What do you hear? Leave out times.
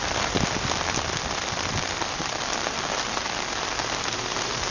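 Heavy rain pelting down on a flooded road and standing water: a steady, dense hiss.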